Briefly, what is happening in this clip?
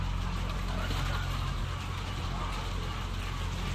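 Ambience of a caged layer-hen house: a steady low machine hum under a constant rushing noise, with the hens' chatter in it.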